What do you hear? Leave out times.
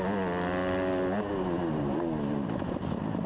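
Dirt bike engine being ridden hard, its pitch repeatedly rising as the throttle opens and falling as the rider shifts or rolls off, over steady rushing noise.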